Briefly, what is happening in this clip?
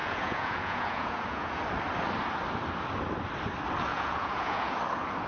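Boeing OC-135B jet climbing away after takeoff, its four TF33 turbofan engines at climb power. A loud, steady jet noise with a deep rumble underneath, holding even throughout.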